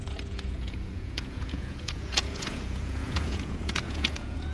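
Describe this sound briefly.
Roller-ski wheels rumbling steadily on asphalt.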